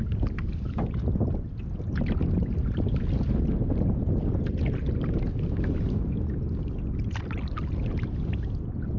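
Canoe paddle strokes: water splashing and dripping off the paddle blade. A steady low rumble of wind on the microphone runs underneath.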